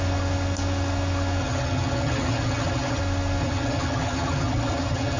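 Steady low electrical hum, with one sharp click about half a second in from a computer mouse.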